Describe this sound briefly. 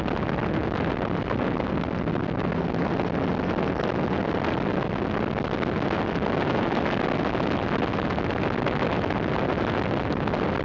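Wind buffeting a camera microphone mounted on the outside of a BMW E46 at track speed, mixed with tyre and road noise. The sound is loud and steady throughout, and the engine note is largely buried under it.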